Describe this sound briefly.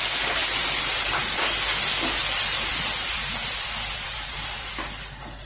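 Meat broth with olive oil boiling in a wide steel pan.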